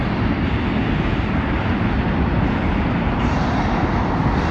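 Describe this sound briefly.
Freight train of tank cars and coal gondolas rolling past: the steady rumble and rattle of steel wheels on rail.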